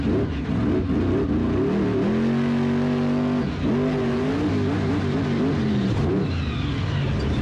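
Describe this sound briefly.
Grave Digger monster truck's supercharged V8 engine, heard from inside the cab, revving up and down over and over as the throttle is worked, with short spells held at a steady pitch.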